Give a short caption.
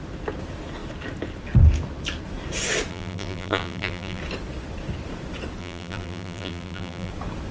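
A person eating fish and rice by hand.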